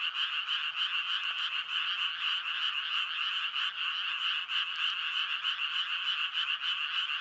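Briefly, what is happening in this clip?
Japanese tree frogs croaking in a dense, unbroken chorus of rapid, high, raspy pulses.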